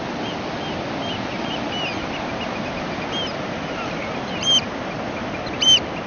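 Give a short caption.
Steady surf breaking on a sandy beach.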